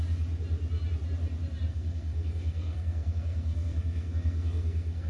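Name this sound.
rumble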